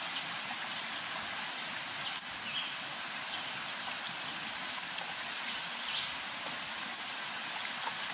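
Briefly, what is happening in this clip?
River water rushing steadily, with a few faint short ticks over it.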